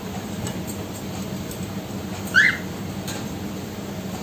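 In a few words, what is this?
cockatiel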